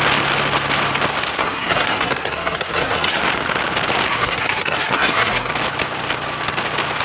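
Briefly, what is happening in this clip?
Freshly rebuilt BSA A65 Thunderbolt's 650 cc parallel-twin engine running on the road, its note stepping up and down several times as the speed changes. A steady rushing hiss of wind on the microphone runs under it.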